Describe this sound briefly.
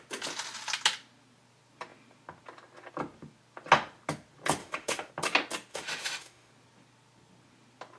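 A Henderson Precision powered case trimmer's motor runs with a steady hum.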